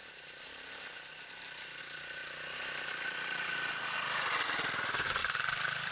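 Dirt bike riding up the track and passing close by, its engine getting steadily louder to a peak about four and a half seconds in, then easing off a little.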